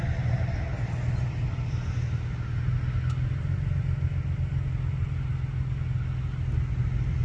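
Diesel-electric freight locomotive running as it slowly approaches, a steady low engine drone over a rumble that grows a little louder near the end.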